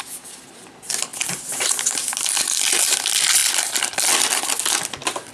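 Foil wrapper of a Panini Prizm basketball card pack crinkling and tearing as it is ripped open by hand. A few light clicks come first; the rustling builds about a second in and dies away near the end.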